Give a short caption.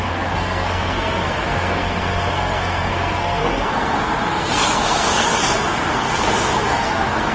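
Steady low rumble of road traffic from the surrounding town and bridges.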